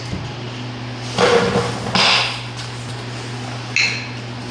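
Metal brake parts knocking and clinking together as a rear brake caliper and new brake pads are handled: a short rattle about one and a half seconds in, a sharp click just after two seconds, and a ringing metallic tink about four seconds in.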